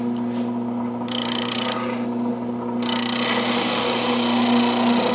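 Jet benchtop oscillating spindle sander running with a steady motor hum while a piece of pine plywood is pressed against the spinning sanding drum: a short rasp about a second in, then continuous sanding from about three seconds on.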